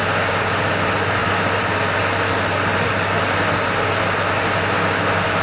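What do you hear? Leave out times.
Fire engine running steadily, most likely driving its pump: a low engine hum under a loud, even hiss.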